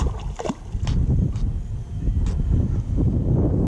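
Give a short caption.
Steady low rumble of wind and water against the boat, with scattered light clicks and knocks from handling a baitcasting rod and reel while a fish is being wound in.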